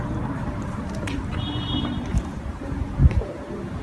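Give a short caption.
Outdoor city ambience: a steady low rumble of distant traffic.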